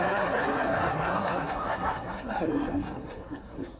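Many overlapping voices chattering and chuckling, a murmuring crowd with light laughter.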